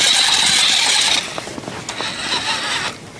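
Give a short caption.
Toy remote-control ATV's small electric motor and plastic gearbox whining in spurts as the throttle is worked.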